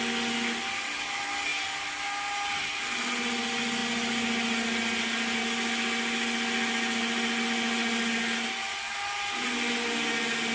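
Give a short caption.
Electric drill running under load, a long twist bit boring the latch hole into the edge of a wooden door.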